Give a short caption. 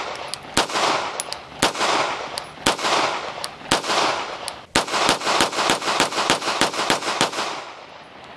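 Beretta 92-series 9mm pistol firing.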